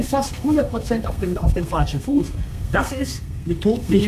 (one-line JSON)
{"title": "mettmann, golfclub, trainingsstunde", "date": "2008-04-19 10:50:00", "description": "anweisungen des trainers, abschläge, übungen - mittags im frühjahr 07\nproject: : resonanzen - neanderland - social ambiences/ listen to the people - in & outdoor nearfield recordings", "latitude": "51.28", "longitude": "7.00", "altitude": "183", "timezone": "Europe/Berlin"}